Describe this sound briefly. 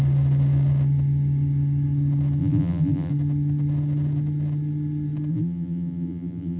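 Cabin noise inside a Boeing 787-8 taxiing on the ground: a steady hum made of several tones that slowly rise in pitch.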